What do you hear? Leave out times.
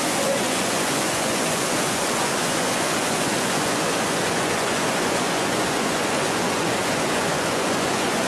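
Whitewater of the Breitach river rushing through the narrow rock gorge of the Breitachklamm: a loud, steady, even rush of water.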